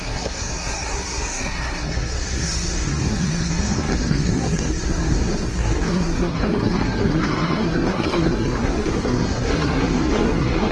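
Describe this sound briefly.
Steady, loud rush of wind and road noise from riding a two-wheeler through city traffic.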